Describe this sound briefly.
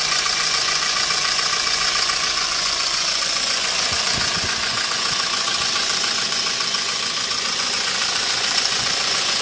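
Hyundai Porter II truck's diesel engine idling steadily.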